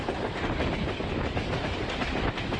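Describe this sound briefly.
Steel passenger coach rolling along the track at speed: a steady rumble with the wheels clicking over rail joints, mixed with wind rushing over the microphone held out the car's side.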